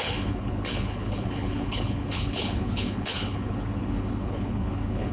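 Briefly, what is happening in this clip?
Crisp, wet crunches of raw cucumber being bitten and chewed close to the microphone, about half a dozen irregular crunches over a steady low hum.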